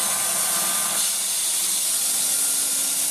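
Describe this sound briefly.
Bandsaw mill's blade sawing lengthwise through a large log, driven by its 15 kW motor, a loud, steady cutting noise.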